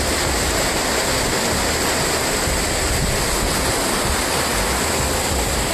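Fast mountain river rushing over stones and boulders: a steady, even rush of water, with some low wind rumble on the microphone.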